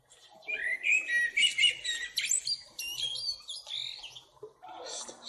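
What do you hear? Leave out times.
Common blackbird singing.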